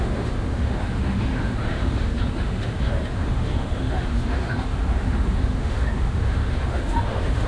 soundmap: cologne/ nrw
altstadt, rheinufer, internationale touristen und schulklassen an der anlegestelle der K/D Schiffahrtslinie
project: social ambiences/ listen to the people - in & outdoor nearfield recording
altstadt, rheinufer, schiffsanlegestelle, 25 May 2008, 15:29